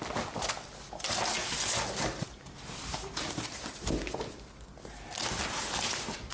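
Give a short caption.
Papers, folders and books being crammed into a fabric shoulder bag: continuous rustling, shuffling and scraping of paper and bag fabric.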